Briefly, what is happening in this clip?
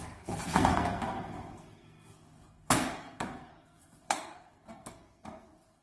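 Sheet-metal stove pipe being wrestled into place. First comes a stretch of scraping and rattling.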